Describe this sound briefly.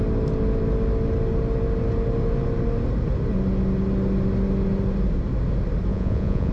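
Tuned Audi S1 Sportback's 2.0 TFSI turbocharged four-cylinder at full throttle from a standstill.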